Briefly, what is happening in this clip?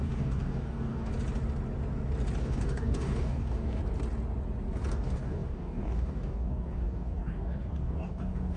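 Engine and road noise of a vehicle driving on a paved road, heard from inside.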